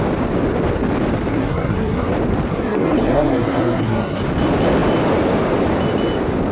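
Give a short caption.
Wind buffeting the microphone of a camera moving along a road.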